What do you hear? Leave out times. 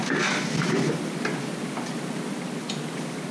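Light knocks and ticks of a stainless steel mesh radiator guard being handled and hung against a motorcycle radiator.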